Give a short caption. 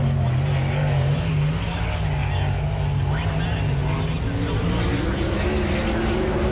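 410 sprint car engines running, a dense steady rumble.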